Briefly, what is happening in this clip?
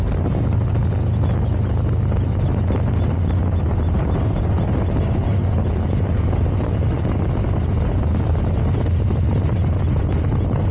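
2007 Harley-Davidson FXDC Dyna Super Glide Custom's Twin Cam 96 V-twin running steadily while the bike is ridden, a low unbroken rumble with wind rush over it.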